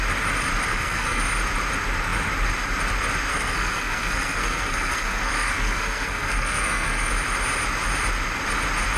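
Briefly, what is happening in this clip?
Steady wind rush and road noise at motorway cruising speed, picked up by a helmet-mounted GoPro on a Honda CBF500 motorcycle, with the bike's parallel-twin engine running steadily underneath.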